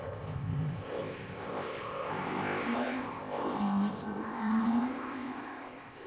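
Race car engines at full throttle: a car accelerates hard past and away along the straight, its engine note climbing and loudest about three and a half seconds in, then fading near the end.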